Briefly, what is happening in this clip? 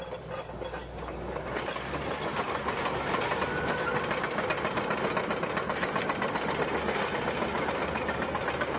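Shantui SD22F crawler bulldozer's diesel engine running under load, its steel tracks clattering as it pushes snow and debris.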